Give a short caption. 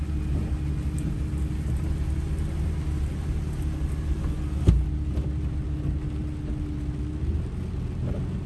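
Pickup truck engine idling steadily, heard from inside the cab.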